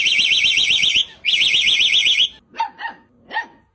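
Two bursts of a fast-warbling car-alarm siren, about a second each, mimicked by a caged black-collared starling as the key fob is pressed. A dog then barks a few times near the end.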